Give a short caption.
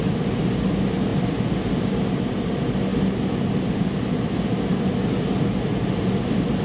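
Steady cabin noise inside a McDonnell Douglas MD-88 climbing out after takeoff: the rush of air and the drone of its rear-mounted Pratt & Whitney JT8D turbofans, with a low, even hum.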